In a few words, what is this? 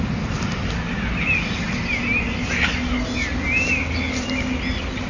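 bird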